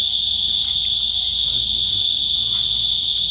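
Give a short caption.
A steady, high-pitched shrill of insects, an unbroken chorus that holds one pitch throughout.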